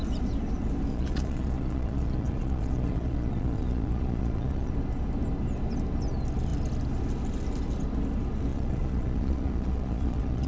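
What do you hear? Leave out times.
African elephant browsing on a bush: twigs snapping and leaves rustling as it pulls at branches and chews, with a few sharp cracks. A vehicle engine idles steadily underneath, and birds chirp briefly a couple of times.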